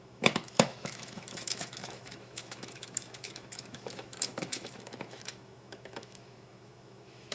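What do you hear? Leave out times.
Irregular small clicks and taps of a folding multi-tool screwdriver being handled and worked on screws in a laptop's plastic chassis, with a few sharper clacks.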